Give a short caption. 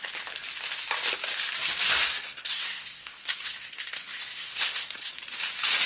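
Small plastic bags of diamond painting drills crinkling as they are handled and sorted, a continuous rustle with many small crackles.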